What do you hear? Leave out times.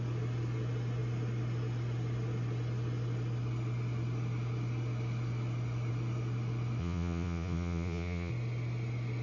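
York Diamond 80 gas furnace running: a steady hum from the draft inducer motor.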